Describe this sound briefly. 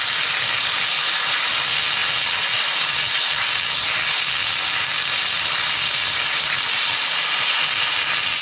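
Instant Pot electric pressure cooker venting steam through its held-open release valve on a quick release: a few short spurts.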